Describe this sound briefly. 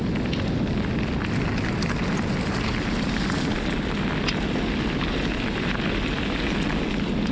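Wind buffeting the microphone of an on-board camera on a moving bicycle, a loud steady rumble.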